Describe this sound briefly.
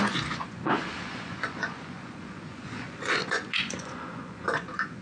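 Workbench handling noise.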